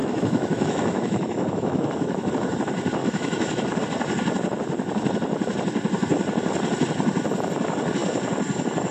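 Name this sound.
helicopter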